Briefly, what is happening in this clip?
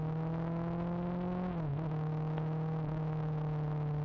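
Motorcycle engine running under way, heard from a camera mounted on the bike. Its steady pitch climbs slowly under throttle and shifts abruptly a few times.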